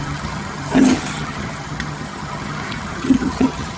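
Mostly quiet, with a few short, soft sounds of a wooden spatula being worked through thick strawberry purée in a plastic food processor bowl: one about a second in and two smaller ones near the end.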